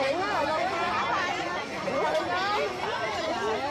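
Several people talking at once, a busy murmur of overlapping chatter with no clear words.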